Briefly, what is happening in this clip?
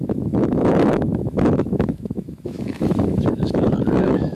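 Wind buffeting the microphone in surging gusts, with scattered short clicks and knocks of handling.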